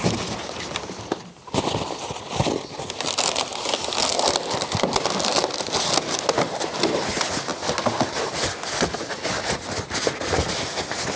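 Latex balloons rubbing and squeaking against each other, with crinkling of a foil balloon, as clusters of small latex balloons are pushed into a balloon arrangement: a dense, irregular run of crackles and squeaks.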